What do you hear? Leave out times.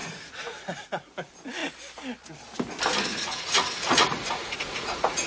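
A clatter of sharp knocks and thumps mixed with short vocal exclamations.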